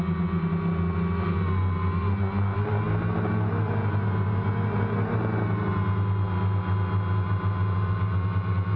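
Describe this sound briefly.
DJI Phantom quadcopter's electric motors and propellers running steadily, heard close up from the drone's own camera.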